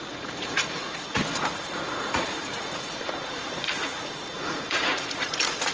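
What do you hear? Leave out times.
Ice axes striking into steep ice.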